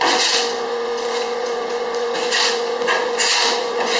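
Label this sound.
filler spreader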